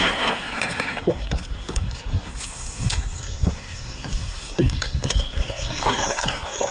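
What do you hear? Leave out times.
Water splashing and sloshing against a kayak, with scattered knocks and clicks on the hull.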